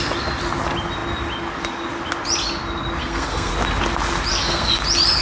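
A small bird calling, runs of short, quick chirps repeated about three times a second, once around the middle and again near the end, over a faint steady hum.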